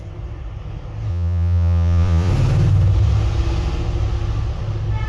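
Low engine rumble of a passing road vehicle, swelling to its loudest about two and a half seconds in and then holding; a sharp click right at the start.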